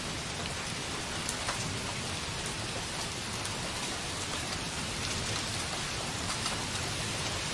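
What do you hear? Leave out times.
Light rain hitting a window softly in a steady wash, with many separate drop ticks.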